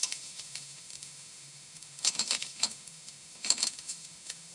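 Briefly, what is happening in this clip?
Halloumi cheese sizzling and crackling as it fries in butter in a frying pan.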